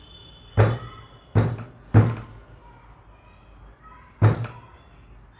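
Screwdriver knocking four times on the upper metal contact strip inside an instant water heater's switch housing, sharp knocks with a short metallic ring, unevenly spaced. The strip is being bent down to close its gap to the lower strip so that the heater switches on at low water pressure.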